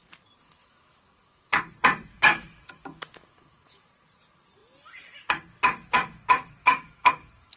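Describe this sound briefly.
Hammer driving a chisel into a wooden beam to cut out a joint notch: sharp strikes with a short metallic ring, in quick runs of two to seven blows separated by pauses.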